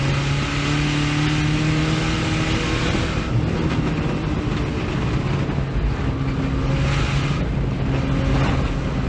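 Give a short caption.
Four-cylinder dirt-track race car engine heard from inside the cockpit at racing speed. It revs up hard and eases off over and over, with steady tyre and wind noise underneath.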